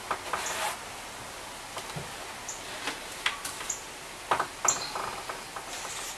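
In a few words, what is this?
wren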